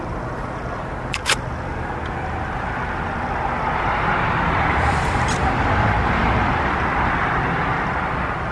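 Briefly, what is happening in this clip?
A road vehicle passing by.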